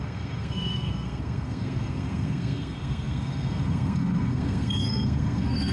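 A steady low rumble that grows a little louder partway through, with a few brief high-pitched chirps over it.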